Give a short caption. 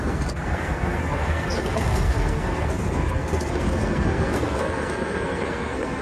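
Nissan Patrol Y60 with a BMW M57 straight-six turbodiesel swap driving along a rough off-road track.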